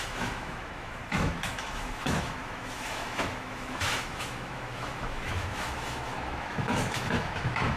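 Heavy tent canvas being handled and spread on a wooden worktable: fabric rustling and swishing, with several sharp knocks and thumps, two close together early on and two more near the end.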